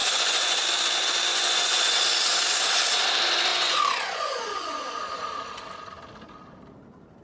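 Ridgid miter saw with a wood-cutting blade running loud and steady as it cuts through square aluminum tubing. About four seconds in, the trigger is let go and the blade spins down with a falling whine that fades away.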